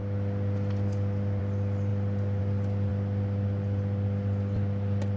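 Hydroelectric power station running: a steady low electrical hum with a stack of higher tones above it, over an even background rush.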